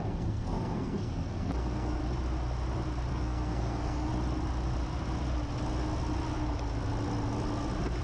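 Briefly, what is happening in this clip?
Willys CJ-2A Jeep's engine running steadily at low speed under load as it crawls over rocky ground on ATV tires, heard close up from beneath the vehicle.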